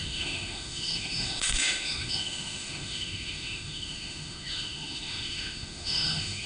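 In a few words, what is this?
rifle shot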